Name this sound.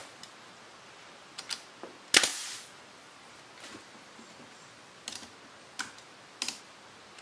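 nail gun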